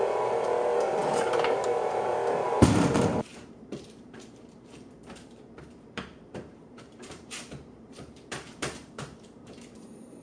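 KitchenAid stand mixer running steadily as it beats dough, with a brief louder clatter just before it cuts off about three seconds in. After that, light scattered taps and rustles of hands patting dough out on parchment paper and handling a metal doughnut cutter.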